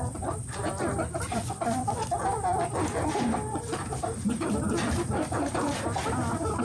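A flock of hens clucking continuously, with many short calls overlapping one another.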